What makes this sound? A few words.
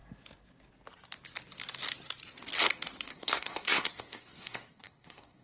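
foil wrapper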